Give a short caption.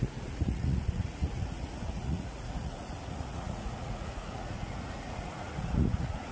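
Brown floodwater rushing and churning over flooded ground.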